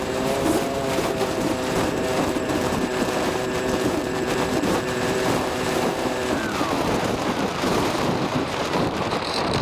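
Onboard sound of a Swift II RC flying wing in flight. Wind rushes over the microphone throughout, and a steady motor and propeller whine holds until about six and a half seconds in, when the throttle is cut and its pitch drops away. The wing glides in and touches down on the grass near the end.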